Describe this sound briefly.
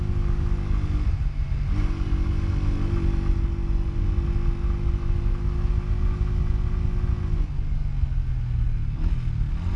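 Honda CG125's air-cooled single-cylinder four-stroke engine running under throttle at speed, heard from on the bike, with wind rushing over the microphone.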